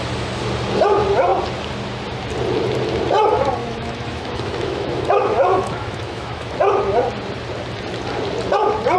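A dog barking over and over, one short bark every second or two, with rain falling steadily in the background.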